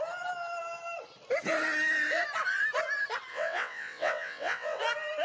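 High-pitched laughter: a few drawn-out notes, then a quick run of short laughs, about four a second, from about two and a half seconds in.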